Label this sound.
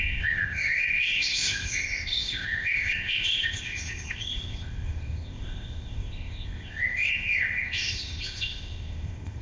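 songbird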